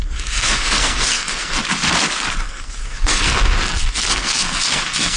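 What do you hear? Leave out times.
Nylon tent flysheet rustling and crinkling in irregular bursts as it is pulled and spread out on the ground, over a steady low rumble of wind on the microphone.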